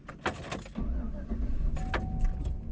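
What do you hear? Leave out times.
Steady electrical hum of refrigerated drink coolers in a store.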